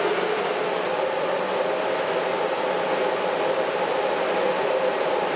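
HP 9000 rp7410 server's cooling fans running at full speed after power-on: a loud, steady whir with a hum in it, settling in pitch about half a second in.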